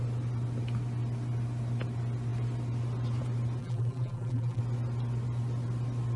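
A loud, steady low hum with a fainter higher tone and a hiss over it, unchanging throughout.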